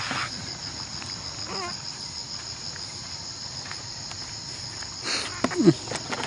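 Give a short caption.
Steady, high-pitched insect chorus with a fast pulsing shimmer.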